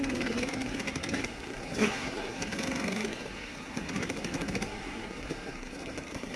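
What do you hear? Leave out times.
Off-road motorcycle engine running on a woods trail, its revs rising and falling with the throttle.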